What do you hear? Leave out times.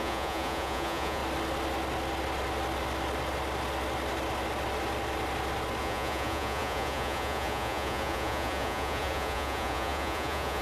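Diesel railcar idling at a station platform: a steady engine drone with a constant hum.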